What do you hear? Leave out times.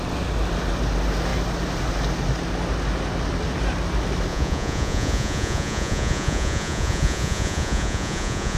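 Loud rushing, churning water of an artificial standing surf wave, with wind buffeting the microphone.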